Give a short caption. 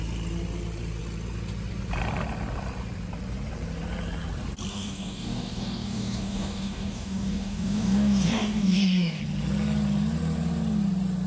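Supercar engines running together, a steady low drone with several short revs.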